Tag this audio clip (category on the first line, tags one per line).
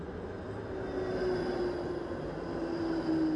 Sound effects > Vehicles
urban
Tram